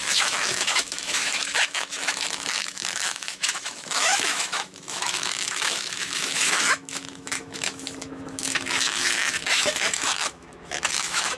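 Two inflated Qualatex 260 latex balloons being squeezed and twisted together by hand, close to the microphone: latex rubbing and squeaking against latex and fingers, in irregular spells with brief pauses.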